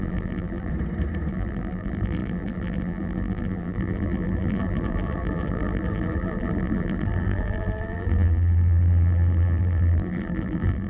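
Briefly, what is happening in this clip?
Motorcycle engines running at low speed as a group of motorcycles moves off, with the nearby bike's engine steady throughout.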